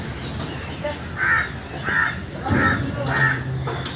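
A crow cawing four times in a steady series, starting about one and a half seconds in, each caw short and evenly spaced.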